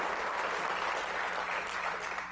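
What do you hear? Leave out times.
Audience applauding.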